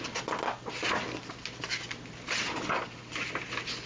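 Rulebook pages being turned and handled: a run of short paper rustles and flips at uneven intervals, a few of them sharp.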